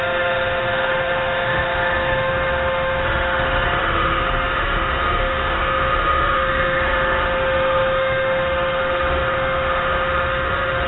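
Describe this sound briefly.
3018 Pro desktop CNC router running a job: the small spindle motor spins with a steady whining hum and the stepper motors add several steady tones that shift pitch a few times as the machine moves the 1 mm end mill down toward the wood.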